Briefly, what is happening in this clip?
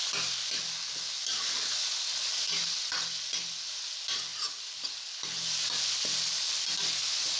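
Chopped onions frying in hot mustard oil in a kadhai, sizzling steadily while a spatula stirs them, with many sharp clicks of the spatula against the pan.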